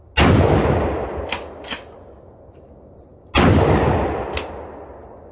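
Two pump-action shotgun shots about three seconds apart, each trailing off in a long rolling echo. The slide is racked back and forward between them with two sharp clacks, and a single clack follows the second shot.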